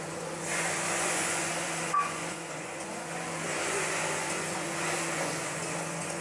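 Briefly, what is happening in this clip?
Spices, potatoes and spring-onion stalks sizzling in hot oil in a kadai while a steel spatula stirs them.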